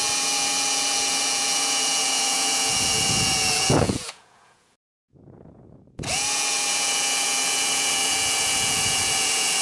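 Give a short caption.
Teal Makita cordless drill boring pilot holes through a metal amplifier chassis.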